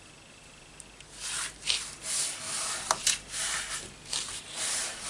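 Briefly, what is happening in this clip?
Hands rubbing and pressing a card panel down onto its card base.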